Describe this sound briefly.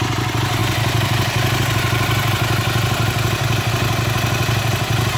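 Aprilia RSV 1000 Tuono's 60° V-twin engine idling steadily, without revving.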